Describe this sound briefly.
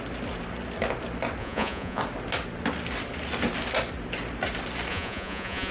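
Clear plastic wrapping on a pack of towels crinkling and crackling as it is handled and opened, with irregular sharp crackles and a few louder snaps.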